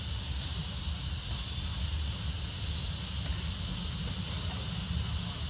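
Steady outdoor background noise: an even high hiss over a low rumble, with no distinct events.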